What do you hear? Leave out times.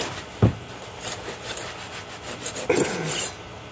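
A homemade knife cut from a band saw blade sawing through a thick rockwool block around a metal template: quick, irregular scratchy strokes.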